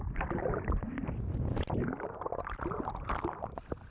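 Underwater camera sound of a freediver swimming upward: muffled water gurgling and bubbling from arm strokes, with irregular knocks and a low rumble against the camera housing.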